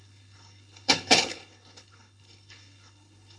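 Two quick clatters of household objects being handled, about a second in, over a steady low hum.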